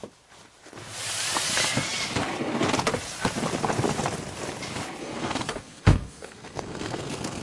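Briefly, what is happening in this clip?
Footsteps and ski gear being handled and carried, in an uneven shuffle of noise.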